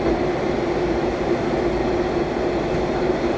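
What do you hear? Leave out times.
Steady cabin noise inside a Boeing 757-200 airliner in descent: a constant rush of engines and airflow with a steady hum running through it.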